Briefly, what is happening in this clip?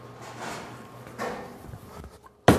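Bowling ball crashing into the pins.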